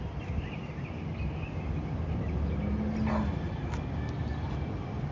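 Outdoor neighbourhood ambience: a steady low rumble of traffic with faint bird chirps now and then, and a short low hum a little past two and a half seconds in.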